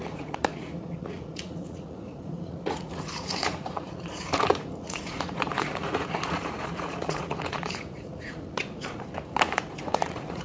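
Kettle-cooked potato chips crunching as they are bitten and chewed, mixed with the crinkling of the chip bag: irregular crackles and snaps throughout.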